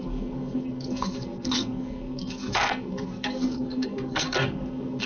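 Metal clinks and knocks from a tower CPU cooler and its mounting parts being handled. There is a loud clatter near the middle and two more knocks about a second and a half later, over a steady hum.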